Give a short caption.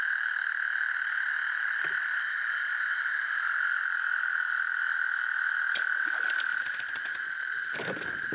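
Loud, unbroken night chorus of frogs calling.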